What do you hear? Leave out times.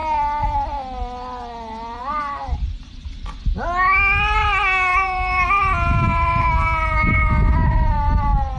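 Tabby cat caterwauling: two long, drawn-out yowls.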